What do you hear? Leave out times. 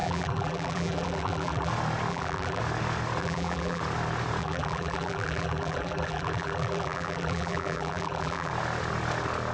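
Wood chipper running steadily at speed: a constant low engine drone under a loud, even rushing noise.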